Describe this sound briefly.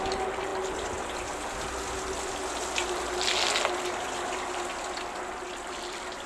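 Water jet from a hand-held hose hissing onto a truck's steel wheel and tyre and splattering on wet pavement.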